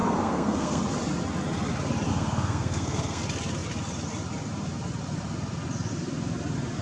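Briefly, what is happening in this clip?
Motor vehicle engines passing.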